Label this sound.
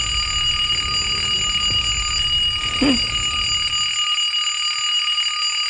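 alarm clock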